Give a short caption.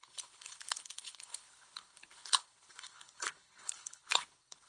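Fingers squishing and poking thick slime, making irregular sharp pops and crackles.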